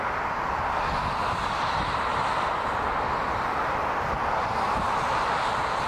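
Steady roar of a four-engined Airbus A340-313's jet engines as it lands, mixed with the rumble of passing trucks.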